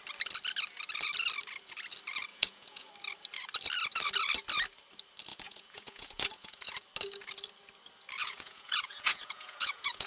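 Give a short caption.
Hand tools clicking and scraping against a round sheet-steel disc on a steel workbench as clamps are fitted to it and it is centred, with many light ticks and high squeaks.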